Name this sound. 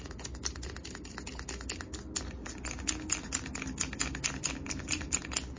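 glass tapping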